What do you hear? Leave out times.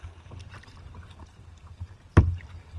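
Kayak paddling: paddle blades dipping and splashing at a steady stroke rhythm, water lapping at the hull, and a low rumble. Occasional sharp knocks come through.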